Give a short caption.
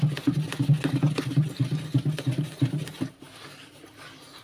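Wooden paddle stirring hot soapy water in a plastic bowl, knocking and scraping against the bowl's sides with quick repeated clicks and sloshing.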